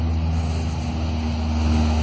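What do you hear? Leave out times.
A steady, low engine drone like a distant airplane passing over, heard through heavily noise-reduced field audio. The uploader takes it for Bigfoot infrasound mimicking a plane.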